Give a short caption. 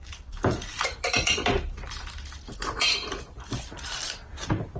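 Handling sounds of small stick-on rubber pads being worked out of their plastic packaging: scattered light clicks, taps and rustles.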